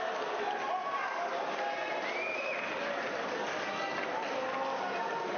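Boxing crowd shouting and calling out, many voices overlapping at a steady loud level, as the referee counts a boxer who has been knocked down.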